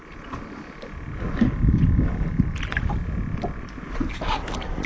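Water lapping and sloshing against a fishing boat's hull at sea, with a low rumble and a few sharp clicks.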